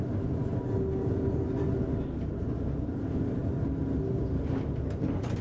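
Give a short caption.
1926 SS A1 tram (ASEA-built motor car) running slowly on street track, heard from inside its open driver's cab: a steady rumble and hum with a few knocks and rattles from the old car body and wheels on the rails.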